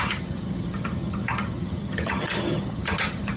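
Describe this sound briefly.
Slow, irregular key presses on a Sinclair QL keyboard.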